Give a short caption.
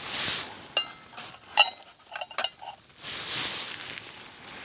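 A lightweight metal cooking pot and a thin beer-can windscreen being set onto a mini alcohol stove.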